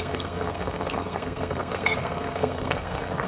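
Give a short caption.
Sukiyaki broth simmering in a hot pot: a soft, steady bubbling.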